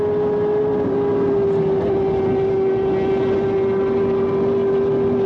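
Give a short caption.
Audi R8 V10 with an aftermarket exhaust and ECU tune, running hard at around 250 km/h and heard from inside the cabin.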